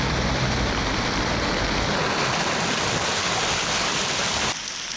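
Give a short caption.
Floodwater rushing down a swollen stream in spate, a steady noisy wash.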